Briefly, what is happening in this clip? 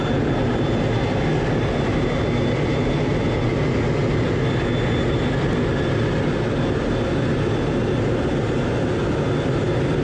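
Steady jet engine and airflow noise inside a fighter jet's cockpit in flight.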